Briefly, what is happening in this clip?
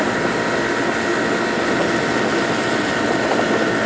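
Honda Giorno 49cc scooter's small four-stroke single-cylinder engine running steadily while riding, a constant drone with wind noise, its pitch shifting a little with road speed.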